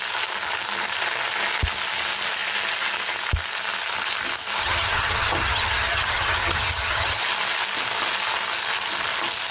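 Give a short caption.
Curry leaves sizzling in hot coconut oil with fried shallots while being stirred with a spoon: the tempering (tadka) for a curry.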